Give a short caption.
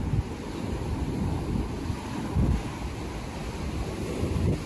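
Small surf breaking and washing up a sandy beach, with wind buffeting the microphone.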